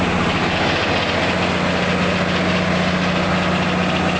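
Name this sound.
machine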